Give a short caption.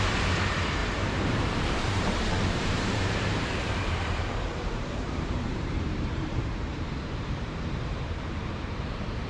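City street traffic.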